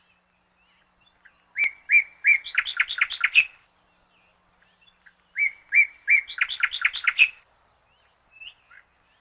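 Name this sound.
bird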